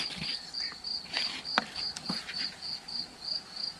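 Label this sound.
cricket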